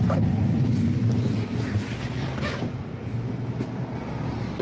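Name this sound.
movement noise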